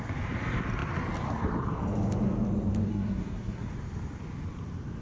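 A motor vehicle passing: a low rumble that swells about half a second in, with an engine hum from about two seconds in that fades by three and a half seconds.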